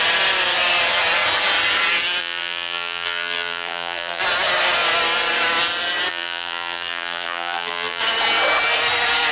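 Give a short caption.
Several two-stroke Parilla kart engines racing. Their overlapping high-pitched notes keep rising and falling as the karts accelerate and lift off through the corners.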